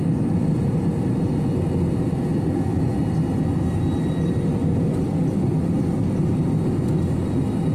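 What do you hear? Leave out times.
Steady cabin noise inside an Airbus A321-211: a low, even rumble of the engines and airflow.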